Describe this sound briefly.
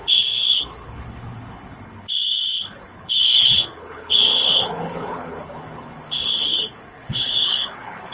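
Fire alarm beeping high-pitched in the temporal-three evacuation pattern.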